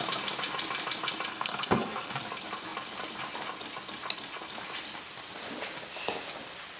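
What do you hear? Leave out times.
Wilesco toy steam engine slowing down.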